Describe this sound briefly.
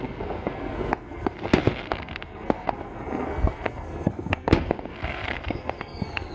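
Fireworks going off: many sharp bangs and pops at irregular intervals.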